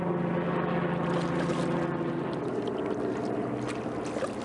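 A steady motor hum made of several tones, dropping lower about halfway through.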